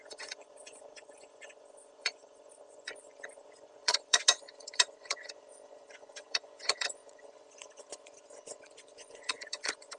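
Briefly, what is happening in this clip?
Scattered metal clinks and knocks of hand tools and the oil pan being worked loose from under a Perkins four-cylinder diesel engine.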